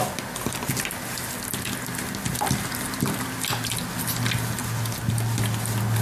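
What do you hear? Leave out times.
Fingers squishing and poking a very soft, jiggly goo-like slime that turns to mush, giving scattered, irregular small wet clicks and squelches.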